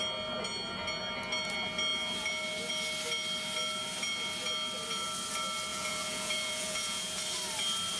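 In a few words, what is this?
steam whistle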